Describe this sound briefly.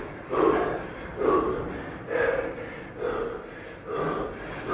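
A man breathing hard under physical strain.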